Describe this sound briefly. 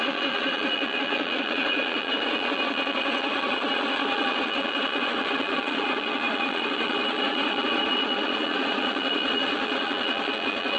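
Model train of loaded coal hopper cars running on its track: a steady rolling clatter of wheels on rail with a constant motor whine.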